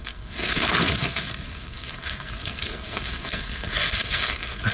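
Dry fallen leaves and twigs rustling and crackling as they are disturbed on the forest floor: one louder swish about a second in, then a run of small irregular crackles.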